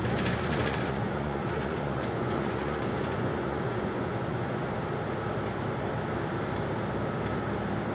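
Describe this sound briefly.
Steady engine and road noise inside the cabin of a moving city bus, with a faint steady hum under it.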